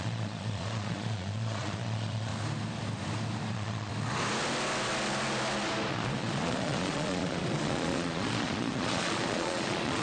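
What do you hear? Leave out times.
Big monster truck engines idling and revving.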